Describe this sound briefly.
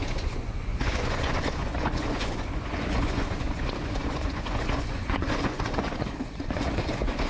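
Mountain bike ridden down a rocky, loose dirt downhill trail: a continuous rumble of the tyres over dirt and loose rocks, with the bike rattling and clattering over the bumps.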